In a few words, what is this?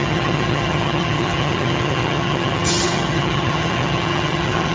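fire truck engine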